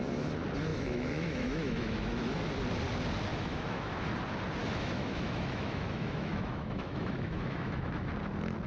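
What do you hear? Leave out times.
Dirt bike engine running hard, its revs rising and falling repeatedly through the gears, heard from the rider's helmet.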